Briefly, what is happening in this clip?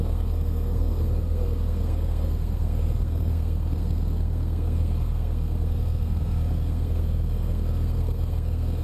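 Cessna 152's four-cylinder Lycoming O-235 engine and propeller idling steadily, heard from inside the cockpit.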